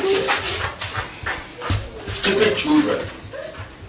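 A woman sobbing in short, broken whimpering cries.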